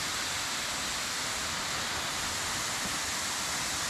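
A waterfall pouring over a rock cliff into a pool below, making a steady, even rush of water.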